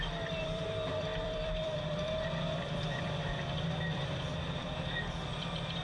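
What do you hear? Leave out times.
Deutz 7250 tractor engine running steadily under ploughing load.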